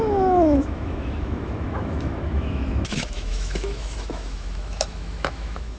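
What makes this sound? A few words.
kitten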